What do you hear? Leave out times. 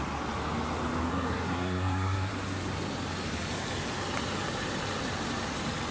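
A 2017 Kia Rio's 1.6-litre naturally aspirated inline-four idling steadily.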